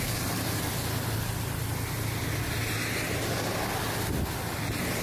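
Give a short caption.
Steady hiss of torrential rain and tyre spray on a flooded highway, over a constant low vehicle hum.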